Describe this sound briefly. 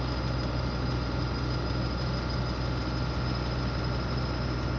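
Heavy diesel engine of machinery running close by with a steady loud hum.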